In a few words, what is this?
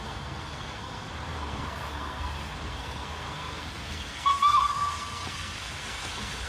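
steam locomotive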